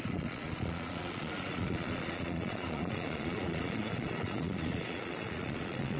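Container freight train's wagons rolling past on the track: a continuous low rumble, mixed with wind noise on the microphone.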